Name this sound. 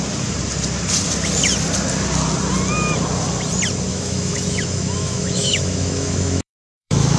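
outdoor ambience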